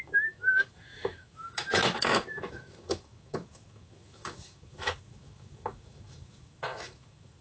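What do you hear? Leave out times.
A man whistling a wandering tune in two phrases, over light clicks and taps of a screwdriver and small computer parts being handled.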